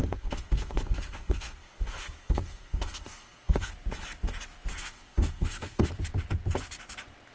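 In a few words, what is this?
handling noise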